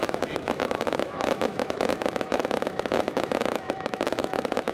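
Aerial display fireworks going off in quick succession: a dense, near-continuous rattle of crackling and popping bursts.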